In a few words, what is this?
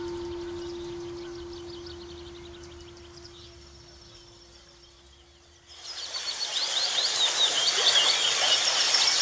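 singing bowl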